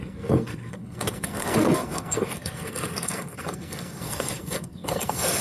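Hand tools clicking against the clutch slave cylinder pushrod and linkage under a Mitsubishi Canter: two sharp metallic clicks about a second and two seconds in, with small scattered ticks between.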